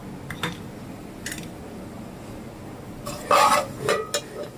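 Steel spoon knocking and scraping against a metal cooking pot while stirring cumin and nigella seeds in hot oil: a couple of light taps, then a louder, ringing clatter about three and a half seconds in.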